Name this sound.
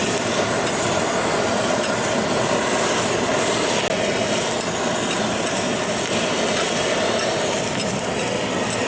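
sizzling food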